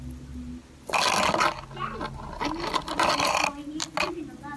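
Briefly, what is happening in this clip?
Hands handling a metal necklace and chain close to the microphone.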